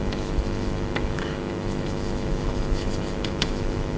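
Chalk writing on a blackboard: a string of sharp taps and short scratchy strokes at irregular intervals as a word is written out.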